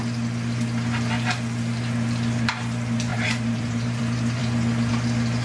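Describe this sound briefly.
Bone-in ribeye sizzling in hot fat and garlic in an aluminium skillet, a steady frying crackle over a constant low hum. A few brief sharp scrapes and clicks come from the tongs working against the steak and pan.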